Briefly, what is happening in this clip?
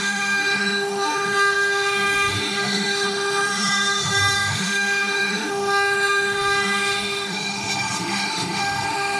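Wood CNC router spindle whining steadily at high speed as its bit cuts into a wooden dowel turning on the 4th-axis rotary, with rough cutting and machine noise underneath.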